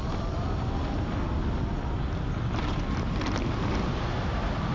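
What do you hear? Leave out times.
Wind rushing over the microphone on a moving 3000 W electric bike, loud and steady.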